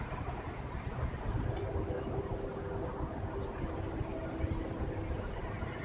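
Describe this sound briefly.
Insects trilling in a steady, high-pitched chorus.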